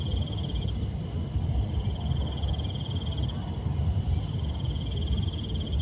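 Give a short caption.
Night insects chorusing.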